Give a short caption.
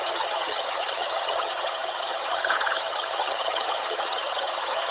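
Birds chirping in short, quick series of repeated notes over the steady rush of a running stream.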